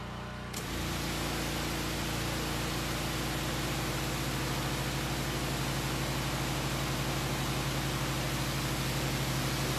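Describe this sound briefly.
Pressure washer with a turbo (rotary) nozzle firing: a loud, steady hiss of high-pressure water over the machine's steady hum under load.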